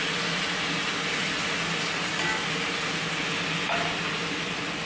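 Marinated mushrooms sizzling in hot oil in a pan while being stirred with a spatula, with two short knocks near the end.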